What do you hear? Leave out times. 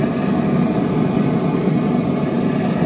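Steady mechanical hum at a constant level, low and even with a few faint steady tones in it.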